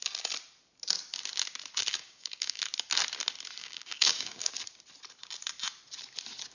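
Heavy-duty foil trading-card pack being slit with a box cutter and torn open, the foil wrapper crinkling and crackling irregularly. It quietens near the end.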